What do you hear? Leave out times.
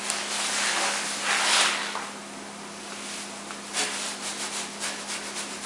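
Chisel paring wet green white pine by hand: scraping, shaving strokes against the grain.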